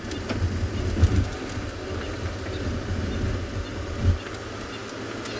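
Low, steady rumble of an open safari vehicle's engine as it drives slowly along a dirt track, with faint bird calls in the background.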